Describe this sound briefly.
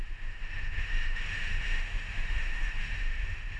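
Wind buffeting a helmet-mounted camera's microphone and tyres rolling over a dirt trail as a mountain bike descends, with a steady high buzz that swells and fades.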